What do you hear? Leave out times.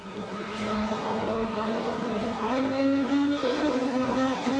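Rally cars at stage speed one after another, engines revving hard and changing gear, with tyre and gravel noise.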